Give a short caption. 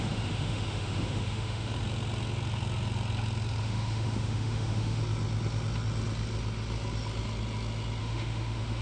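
Diesel engines of a Mahindra 275 tractor pulling a fully loaded trolley of soil up a steep dirt bank, with a JCB 3DX backhoe loader working alongside.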